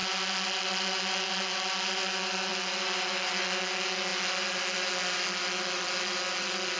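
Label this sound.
drone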